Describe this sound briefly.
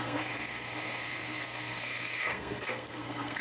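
Drill press motor running steadily while a twist drill bores into a 1/4-inch brass bar.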